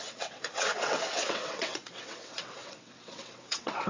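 Cardboard kit box being opened by hand: scraping of the cardboard lid and flaps, with two sharp snaps, about a second in and near the end.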